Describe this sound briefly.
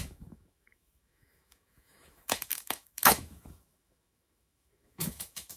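A small red Superdry hoodie is being ripped apart by hand, its fabric and seams tearing in short, sharp rips.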